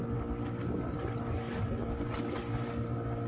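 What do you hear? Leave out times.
Wooden boat's engine running steadily under way, with wind buffeting the microphone and water rushing past.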